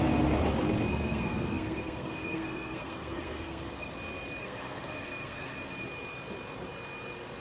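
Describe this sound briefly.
Electric dust blower running in spells to clear thick dust from an old CRT TV's circuit board, a steady motor whine over the rush of air.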